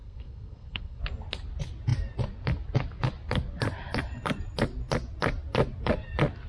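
A tent peg being hammered into the ground: about twenty quick, sharp strikes at roughly four a second, starting about a second in, growing louder, and stopping near the end.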